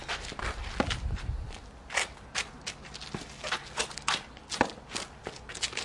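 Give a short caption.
A long tennis rally on an asphalt court: repeated sharp pops of racket strings hitting the ball and the ball bouncing, with sneakers stepping and scuffing on the pavement.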